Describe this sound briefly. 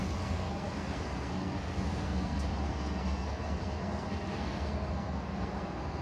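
Diesel freight locomotive's air horn sounding two long blasts.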